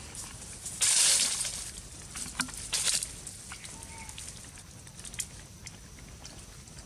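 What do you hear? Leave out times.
Dry fallen leaves crackling and rustling under a macaque's feet as it shifts about on the leaf litter.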